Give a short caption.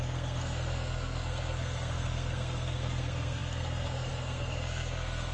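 Solis 50 4x4 tractor's diesel engine running steadily as it pulls a Messis UM-180 rotary tiller through the soil. The sound grows slightly quieter as the tractor moves away.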